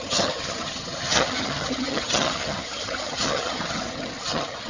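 A bamboo plunge basket slammed down into shallow muddy water about once a second, five splashing strokes, over continuous sloshing of disturbed water as the trap is worked to catch fish.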